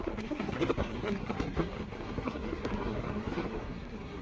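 Trek Fuel EX 5 full-suspension mountain bike riding over a rough dirt trail: a steady tyre rumble with many rattles and knocks from the bike.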